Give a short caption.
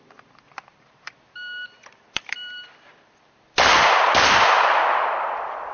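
A shot timer gives two short beeps.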